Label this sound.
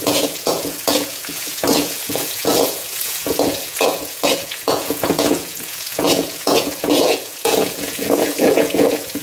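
frying pan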